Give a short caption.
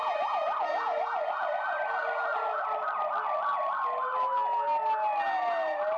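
Several ambulance sirens sounding together as a column of ambulances drives past: fast yelping sirens over slow rising-and-falling wails and alternating two-tone horns.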